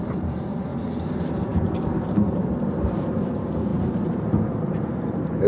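Steady outdoor street ambience with a low hum of traffic. Near the end, a loud, drawn-out drill command, "Halt", is shouted to a marching color guard.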